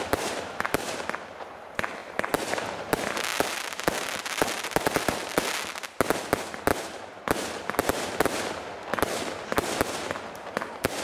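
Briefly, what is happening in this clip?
Aerial fireworks going off in a rapid, continuous barrage of sharp bangs and crackles.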